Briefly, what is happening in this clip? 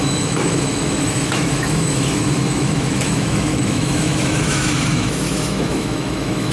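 Steady low mechanical hum of the bakery's equipment.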